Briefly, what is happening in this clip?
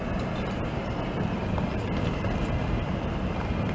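Translohr rubber-tyred tram moving past close by.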